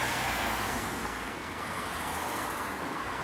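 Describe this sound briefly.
Road traffic noise.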